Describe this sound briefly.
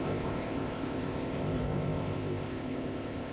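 Steady road and engine noise heard from inside a moving car on a rain-wet road, gradually getting quieter.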